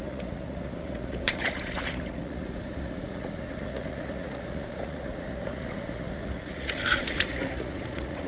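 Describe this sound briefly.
Honda outboard motor running steadily at low trolling speed on a small aluminium boat.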